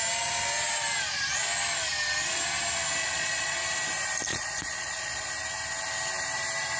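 Small toy quadcopter drone's motors and propellers whining steadily at a high pitch, dipping briefly in pitch about one and a half seconds in before coming back up. A couple of sharp clicks about four and a half seconds in.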